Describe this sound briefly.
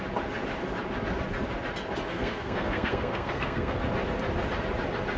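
Durango and Silverton narrow-gauge passenger train running along the track, heard from aboard a coach: a steady rumble from the wheels and running gear with many small rail clicks throughout.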